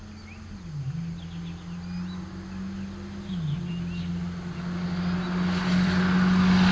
Mountain road, There was a lot of heavy locomotives in the morning of the holidays, The sound of birds, Binaural recordings, Sony PCM D100+ Soundman OKM II